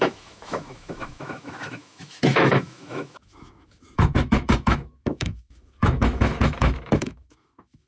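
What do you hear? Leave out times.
Bench chisel chopping the waste out between dovetail pins in MDF and plywood, guided down a clamped MDF block.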